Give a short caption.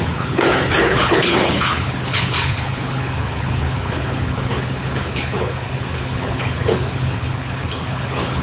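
Scattered clicks, knocks and clatter of a fluorescent tube light and its ceiling fixture being handled and taken down, over a steady low hum.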